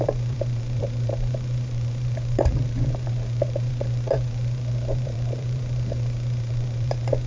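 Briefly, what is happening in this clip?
Hands handling a cardboard trading-card booster box and its foil packs: soft rustling with scattered sharp taps and knocks, about ten of them standing out, over a steady low hum.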